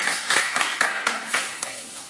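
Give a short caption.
Audience applauding.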